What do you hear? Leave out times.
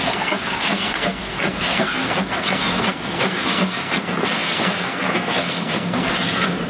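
A1X 'Terrier' class 0-6-0 tank engine No. W8 'Freshwater' chuffing as it pulls away with its carriages: evenly spaced steam exhaust beats with hiss that quicken and grow louder as the train gathers speed.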